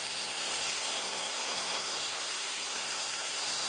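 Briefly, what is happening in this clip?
A 100 V Japanese-market electric jigsaw switched on and running, a loud steady motor noise with a high whine.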